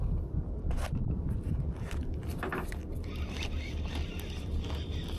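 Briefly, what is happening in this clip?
Low steady rumble with a few scraping and knocking sounds from a fishing rod and baitcasting reel being handled.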